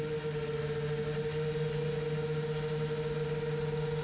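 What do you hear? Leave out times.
A motor running at a steady speed, a low hum with a higher whine over it that holds one pitch.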